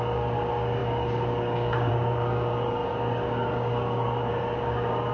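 Steady room hum: a low drone with a thin, higher steady tone over a light hiss, like an electrical or fan hum, with a faint tick or two about one and a half seconds in.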